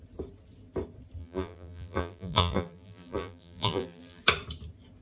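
Table knife and fork cutting through a block of Spam on a ceramic plate, the metal clicking and scraping against the plate about twice a second for roughly four seconds.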